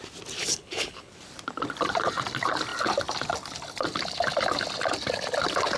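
Water poured onto washed basmati rice in an aluminium pot, splashing steadily from about two seconds in, with a few lighter splashes before it. The rice is being covered with water to soak.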